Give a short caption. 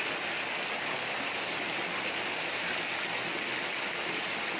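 Steady rain falling: an even hiss with a fine patter of individual drops.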